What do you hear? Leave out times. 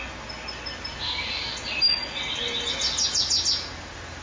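Small songbirds chirping and calling from a bird video playing on the TV, heard through its speakers.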